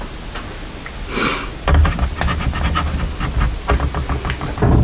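A woman's breathing close to the microphone: a breath about one and a half seconds in, then soft scratchy rustling with quick ticks and a low rumble, and a short huffing exhale near the end.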